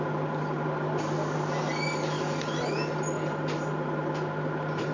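Dennis Trident double-decker bus's diesel engine running with a steady drone, heard from inside the lower deck, its deepest note fading near the end. A few short rising high squeaks sound about two seconds in.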